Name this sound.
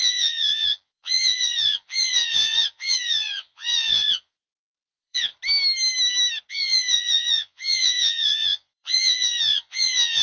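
animal squeak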